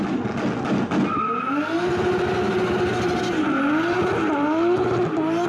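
Car tyres squealing over a running engine, a wavering pitched squeal coming in about a second in and bending up and down toward the end.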